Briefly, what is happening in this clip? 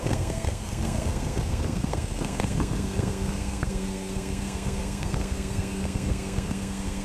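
VW Funcup race car's engine heard from the onboard camera, pulling at a near-steady pitch that climbs only slowly, as if held in one gear down a long straight, over heavy wind and road noise.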